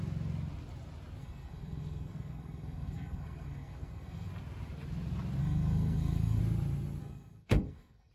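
Pickup truck driving: low engine and road rumble that swells twice. The rumble stops near the end, followed at once by a single sharp thump.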